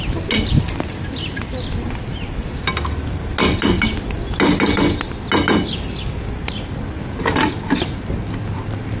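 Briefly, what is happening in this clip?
Metal cooking clatter: a spoon stirring and knocking in a pot.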